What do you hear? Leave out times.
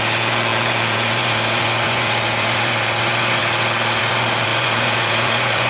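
International 1055 tractor's six-cylinder diesel running at steady, unchanging revs under load as it drags a tractor-pulling brake sled slowly forward.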